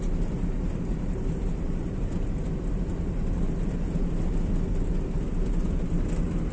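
Eicher truck's diesel engine running steadily at cruising speed, with tyre and road noise, heard from inside the cab as a constant low drone.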